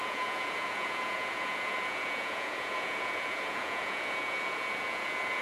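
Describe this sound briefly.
Steady rushing of an electric fan or blower running, with two constant high whining tones.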